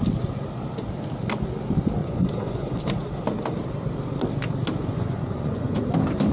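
A bunch of keys jangling and clicking in the hand, with a couple of sharp clacks close together near the end as the car's rear hatch is unlatched and swung open.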